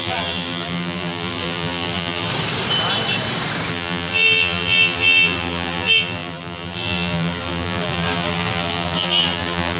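Road traffic with a steady engine and road rumble. A vehicle horn toots four times in quick succession about halfway through.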